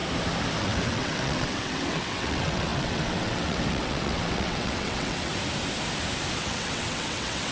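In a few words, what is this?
waterfall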